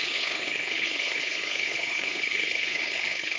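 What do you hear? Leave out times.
Countertop blender running steadily, blending lemon and mint into a drink: a loud, even motor noise with a steady high whine on top.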